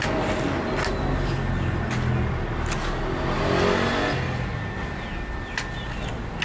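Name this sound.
traffic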